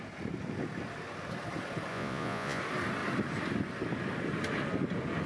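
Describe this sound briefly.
Wind buffeting the camera microphone: a steady, irregular low rumble with a faint hiss.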